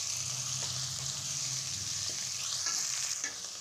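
Chopped onions sizzling as they sauté in hot oil in a kadai, stirred with a wooden spatula that scrapes and taps against the pan several times. The sizzle eases slightly near the end.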